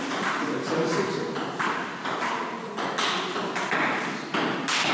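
Table tennis balls clicking off bats and the table during play, a series of sharp, irregularly spaced hits.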